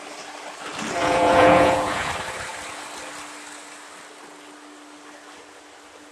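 O gauge model train running by, its rolling rumble swelling to a peak about one and a half seconds in and then fading slowly, with a brief horn sound at the peak. A steady hum runs underneath.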